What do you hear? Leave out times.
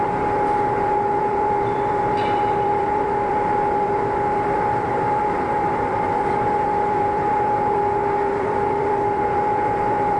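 A machine running steadily, a constant hum with a held tone over a rushing noise, unchanged throughout.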